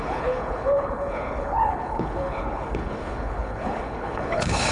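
Blows of a beating landing on a body: a few faint thuds through a quieter stretch, then a run of loud heavy hits starting near the end.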